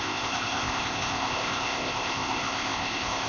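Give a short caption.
Fire truck's diesel engine idling steadily. Voices murmur in the background.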